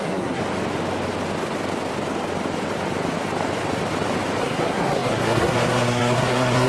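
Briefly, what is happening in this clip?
Lockheed P-38F Lightning's twin liquid-cooled Allison V-1710 V-12 engines running on the ground with their propellers turning, a steady rushing drone.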